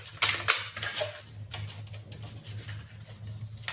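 Scissors snipping through gold foil paper as it is trimmed, with the foil crinkling: several separate crisp cuts, most of them in the first second.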